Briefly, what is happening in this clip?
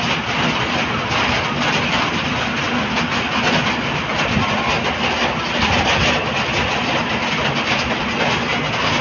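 A steady, even rushing noise with no clear events, unchanging throughout.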